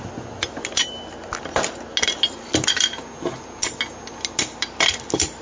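Irregular metallic clicks and clinks of a screwdriver working on an Edwards 270-SPO manual fire alarm pull station, resetting it after it was pulled.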